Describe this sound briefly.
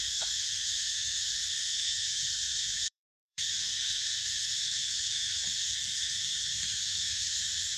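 A loud, steady, high-pitched chorus of insects.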